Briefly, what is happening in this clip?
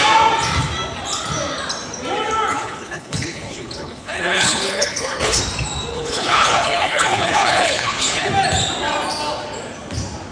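A basketball bouncing on a hardwood gym court, repeated thuds through the play, with indistinct shouts from players and spectators in a large gym.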